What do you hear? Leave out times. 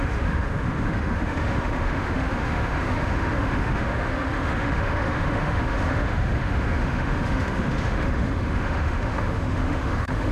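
Electric mountain bike riding along a hard-packed dirt trail: a steady rush of knobby tyres rolling over dirt and gravel, mixed with wind rumble on the camera microphone.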